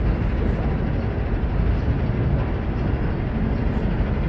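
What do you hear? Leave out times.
Wind rumbling on the camera microphone: a steady low rumble with no distinct events.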